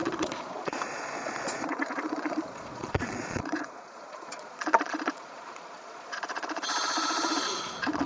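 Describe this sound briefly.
Scuba diver breathing through a regulator under water.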